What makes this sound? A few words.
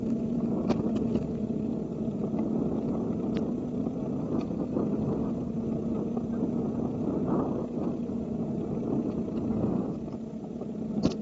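bicycle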